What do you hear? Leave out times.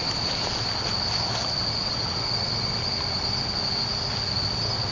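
Crickets trilling steadily at night: one continuous high-pitched chirr that doesn't break.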